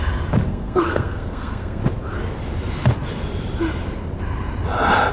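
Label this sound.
breathing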